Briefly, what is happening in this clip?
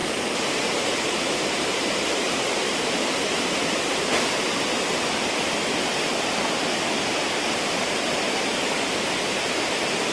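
Steady rush of flowing river water, an even noise that holds at the same level throughout.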